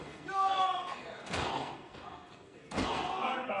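Two hard impacts of wrestlers' strikes in the ring, about a second and a half apart, each sudden and echoing in the hall, amid shouting voices.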